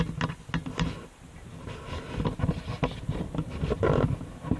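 A cable tie being fastened around a cable: a quick run of sharp clicks in the first second, then scattered clicks and a short rasp about four seconds in as the tie is pulled tight.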